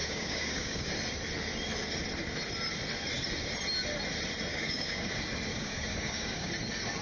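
Hyundai 210 crawler excavator running steadily under load as it works rock, a loud, unbroken mix of diesel engine and hydraulics.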